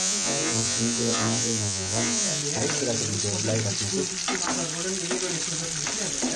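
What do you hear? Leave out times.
Pork curry sizzling in a frying pan while a metal spatula stirs it, with a steady hiss and sharp scrapes and clicks against the pan.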